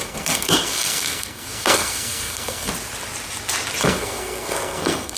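Scattered sharp knocks and scuffs from a large, heavy cardboard box holding a telescoping aluminium ladder being carried in by hand, with footsteps on a hardwood floor. About five knocks, the sharpest about two seconds in.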